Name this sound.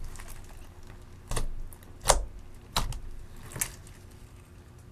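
slime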